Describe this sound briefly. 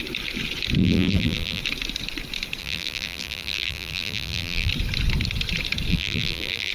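Underwater sound over a rocky reef: a steady dense crackle of tiny clicks.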